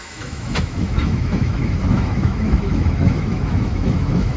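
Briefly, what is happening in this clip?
Steam locomotive 5553, a GWR small prairie tank, hissing steam while standing.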